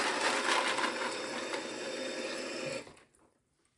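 Tap water running into a plastic tray of frozen red chillies, filling it, then cut off about three seconds in.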